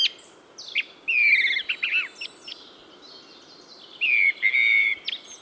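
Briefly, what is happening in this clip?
Eurasian blackbird singing.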